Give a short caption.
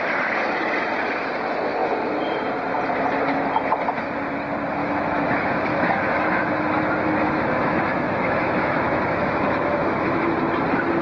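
British Rail Class 47 diesel locomotive running along the platform with its engine working and its wheels rumbling on the track. The sound is steady.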